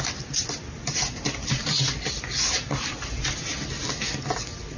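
A sheet of A4 paper rustling and crinkling faintly as hands fold it and press it flat on a tabletop, with several short rustles in the first half and quieter handling after.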